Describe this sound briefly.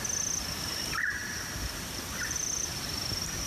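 Open-bush ambience.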